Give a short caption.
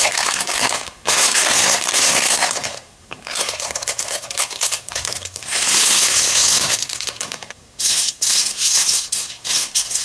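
Cardboard box and paper instruction sheet handled, with rustling and sharp clicks.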